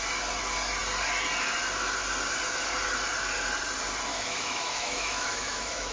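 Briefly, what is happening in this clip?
Handheld hair dryer running steadily while a wet Persian kitten meows several times in short calls.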